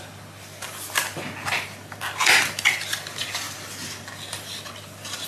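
Paper and packaging rustling and crinkling as a small wrapped advent-calendar package is handled and opened by hand, with scattered crackles and one sharper, louder crackle about two and a half seconds in.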